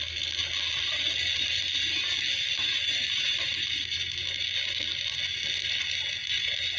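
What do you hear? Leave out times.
Stick (shielded metal arc) welding arc crackling steadily as the electrode rod burns along a fillet weld on a steel gusset plate.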